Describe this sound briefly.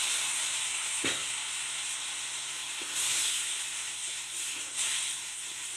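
Freshly boiled, wet spinach and vegetables sizzling hard in hot oil in a kadai. The sizzle slowly dies down.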